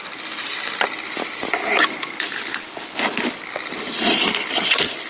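Rabbit chewing: a scatter of small, irregular clicks and wet smacks, loudest a little past four and a half seconds in.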